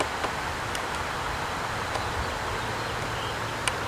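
Steady, faint outdoor background hiss with a few small ticks.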